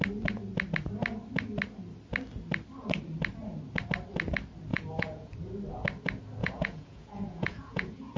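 Typing on a smartphone's on-screen keyboard: a quick, irregular run of sharp key-tap clicks, a few a second.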